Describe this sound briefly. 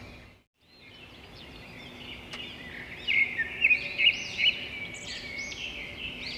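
Birdsong: many small birds chirping and trilling in quick clusters.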